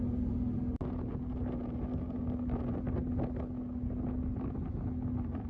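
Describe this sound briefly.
Motorboat engine running steadily underway, a loud even drone over heavy low rumble, with wind on the microphone.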